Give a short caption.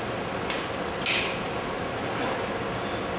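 A few sharp clicks and knocks of computer parts and cable connectors being handled on a table.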